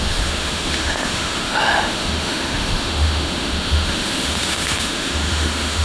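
Mud crab sizzling in a wok over a camp stove: a steady frying hiss with a few faint crackles, while wind rumbles on the microphone.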